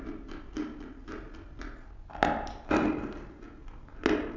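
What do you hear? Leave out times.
Chalk being bitten and chewed: dense crunching and crackling.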